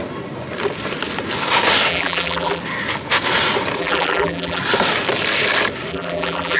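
Dry, crumbly concrete being crushed and crumbled in bare hands: a run of gritty crunches and crackles at irregular intervals as lumps break apart and loose grit shifts.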